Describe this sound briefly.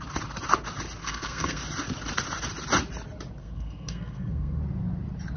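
Tissue wrapping paper rustling and crinkling as small kit parts are unwrapped and handled.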